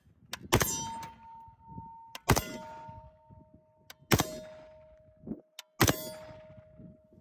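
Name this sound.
rifle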